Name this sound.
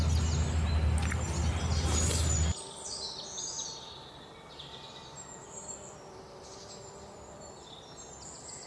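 rumble, birds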